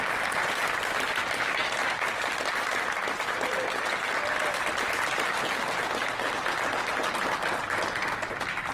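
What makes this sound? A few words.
audience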